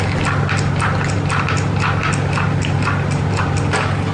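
Irregular light clicking from a mini hot glue gun being squeezed as hot glue is laid along a cardboard cut-out, over a steady low hum.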